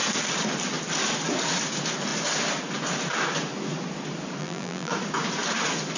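Plastic packaging crinkling and rustling as parts are handled in a cardboard box, with a light knock about three seconds in and a sharper knock near the end.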